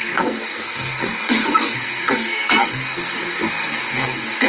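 Metal slotted spatula scraping and knocking against a metal pan while stirring termite-mound mushrooms frying in oil, over a steady sizzle. There are about five scrapes at uneven intervals.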